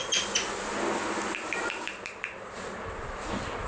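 Indian ringneck parakeet giving a few short, high chirps at the start, followed around the middle by about six sharp clicks in quick succession.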